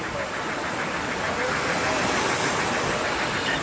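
Steady hissing background noise that swells a little towards the middle and eases off again.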